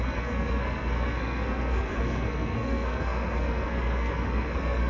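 Steady low rumble and hiss of wind buffeting the microphone on an open boat at sea.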